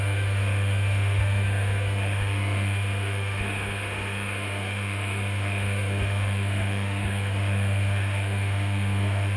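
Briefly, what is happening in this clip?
Jump plane's engine drone heard inside the cabin during the climb: a steady, loud low hum with overtones that slowly swells and fades, with a few faint clicks.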